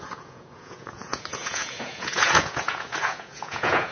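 A stack of Pokémon trading cards being leafed through by hand: light card clicks, then rustling that grows louder from about a second in.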